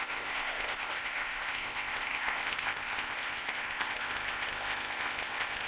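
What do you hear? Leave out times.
Mountain-bike tyres rolling over an unpaved path.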